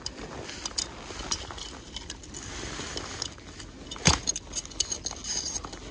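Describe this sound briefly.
Scattered small clicks and light metallic clinks from handling a landed pike and the lure's hooks.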